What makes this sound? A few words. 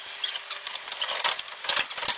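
electric drill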